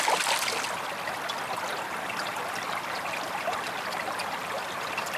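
A kkeuri (Korean piscivorous chub) splashing as it leaps from the water after a dragonfly. The splash is loudest at the very start and dies away within about a second, leaving a steady soft wash of water.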